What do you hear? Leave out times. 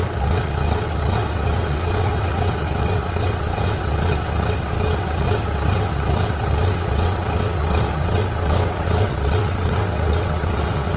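Heavy farm diesel engine running steadily with an even low throb, the machinery working to drive a combine harvester out of deep mud.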